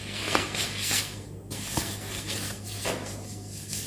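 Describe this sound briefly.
Sheets of handwritten paper being moved and turned, with soft rustling and a few light taps, over a low steady hum.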